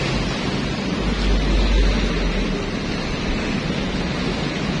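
Wind buffeting the microphone, a steady rushing noise with a heavier low rumble from a gust a little over a second in.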